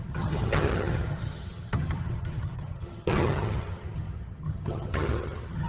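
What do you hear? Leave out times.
Squash ball rally.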